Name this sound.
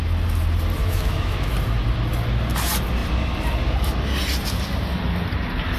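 vehicle engine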